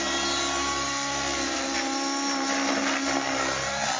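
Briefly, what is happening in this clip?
Align T-Rex 700 Nitro radio-controlled helicopter's glow engine and rotor running hard through aerobatics, the engine pitch sweeping up and down with the manoeuvres and sagging briefly a few times.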